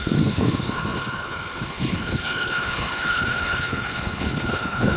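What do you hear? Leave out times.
Small electric GAUI Hurricane 200 RC helicopter flying. Its motor and rotor give a steady high whine that wavers up and down in pitch as the throttle changes, with uneven low rushing noise over it through most of the flight.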